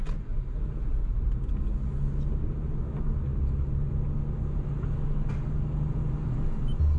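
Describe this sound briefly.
Car driving on a wet road, heard from inside the cabin: a steady low engine and tyre rumble.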